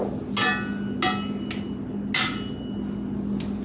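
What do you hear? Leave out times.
Glass jars and metal utensils clinking and knocking as they are handled on a kitchen counter.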